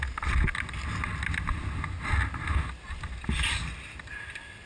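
Wind buffeting a ski camera's microphone, with several dull knocks and thumps. It dies down after about three and a half seconds.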